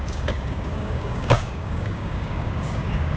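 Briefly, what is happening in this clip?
Rental electric scooter rolling over cobblestones: a steady low rumble with scattered sharp clacks.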